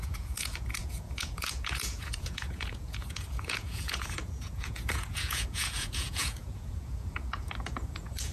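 Food ration pouches being handled and torn open by hand: plastic and foil wrappers crinkling and tearing in a dense run of sharp crackles that thins out to a few near the end.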